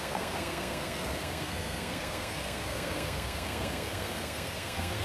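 Steady rushing hiss of flowing water from an underground cave stream.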